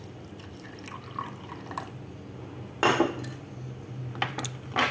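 Brewed coffee poured in a thin stream from a glass server into a drinking glass. About three seconds in comes a sharp glass clink, with the server set back on the table, then a few light taps of glass being handled.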